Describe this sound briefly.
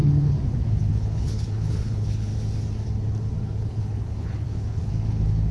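Alexander Dennis Enviro500 double-decker bus heard from inside the saloon while on the move.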